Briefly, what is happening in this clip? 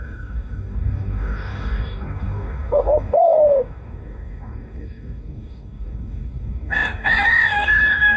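A caged spotted dove gives a short, loud coo of a few quick low notes ending in a held note.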